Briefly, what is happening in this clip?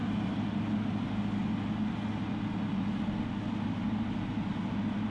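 Heavy diesel farm machinery running at a steady speed: a constant low engine hum under a dense mechanical rush, with no change in speed.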